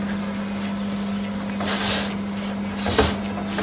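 An oven runs with a steady low hum. A rustle comes about halfway through, and a metal clunk near the end as the baking tray is handled and pulled out of the oven.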